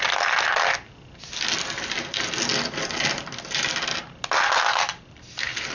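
Many tiny plastic miniature toys clattering and rattling against each other and a clear plastic box as they are pushed and packed in by hand, with two brief pauses.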